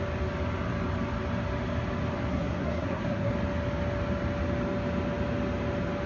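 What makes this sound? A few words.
blower fan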